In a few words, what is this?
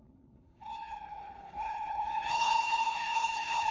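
train whistle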